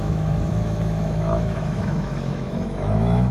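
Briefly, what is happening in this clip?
Motorboat engine running steadily.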